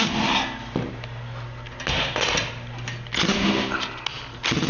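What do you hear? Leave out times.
Impact driver hammering in several runs of rapid blows with short pauses between them, driving a long screw through a garage door's perforated-angle rear hanger into the ceiling.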